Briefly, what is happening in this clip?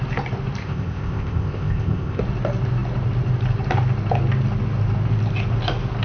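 A pit bull gnawing and chewing on a cow's foot, with irregular sharp clicks and crunches of teeth working on the hide and bone. A steady low hum runs underneath.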